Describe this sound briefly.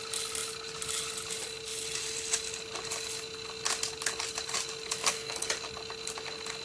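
Light, irregular clicking and rattling of small plastic resin diamond-painting drills being poured from their bag into a small plastic storage pot and the pot being handled, over a faint steady hum.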